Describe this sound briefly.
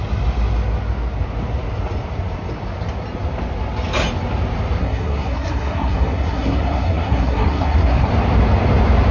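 Diesel locomotive horn sounding a run of about nine short blasts as the CSX GP38 locomotives move through the grade crossing. Before the horn, a loud low rumble drops off suddenly just as it begins. After it, the rumble of the locomotives' EMD diesel engines builds as they roll through.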